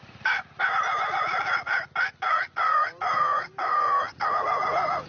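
A man imitating a puppy with his voice: a run of high-pitched, drawn-out cries broken by short gaps, starting just under half a second in.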